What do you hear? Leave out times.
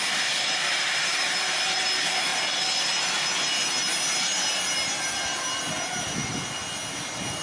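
Fokker 70's two rear-mounted Rolls-Royce Tay turbofans running at low power as the jet taxis: a steady jet whine with held high tones.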